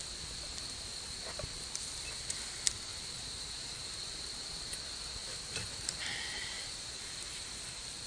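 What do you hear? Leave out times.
Steady, high-pitched chirring of night insects, holding one pitch throughout, with scattered sharp crackles and pops from a wood campfire.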